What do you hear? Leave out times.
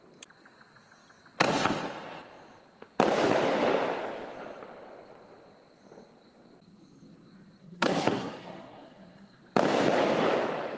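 Consumer artillery shells fired one after another from a mortar tube: each goes off with a sharp launch bang.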